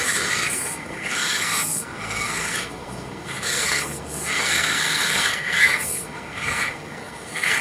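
Losi 1/24 micro rock crawler's small electric motor and drivetrain whining faintly in short bursts of throttle, about once a second, as it climbs over bricks.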